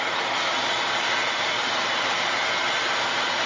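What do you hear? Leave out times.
KiHa 32 diesel railcar standing at a station with its diesel engine idling: a steady drone with a constant set of tones that does not change.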